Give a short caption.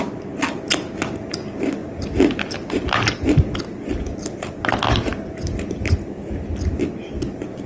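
Biting and chewing a lump of nzu, the dry white edible kaolin clay: an irregular run of sharp crunches, a few of them louder than the rest.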